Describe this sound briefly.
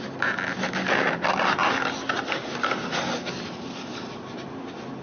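Small cardboard box being opened by hand: the lid scrapes and rubs against the base as it is worked off, with light clicks of the cardboard.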